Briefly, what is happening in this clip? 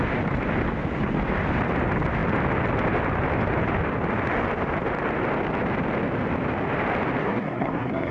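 Strong wind rushing over the microphone in a steady, loud, unbroken roar of noise.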